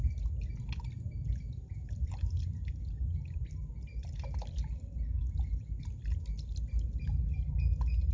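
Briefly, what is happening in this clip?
Small solar-powered fountain's water jet falling into a shallow pond, splashing steadily with many scattered drips and plinks.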